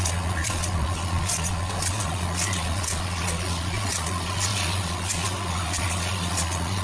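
A knife cutting through crisp green herb stalks held in the hand, giving sharp snips at an irregular pace, roughly two a second, over a steady low hum.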